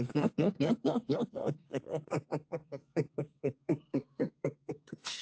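A man laughing hard: a long run of short 'ha' pulses, about five a second, each dropping in pitch and gradually getting quieter, ending in a breathy gasp.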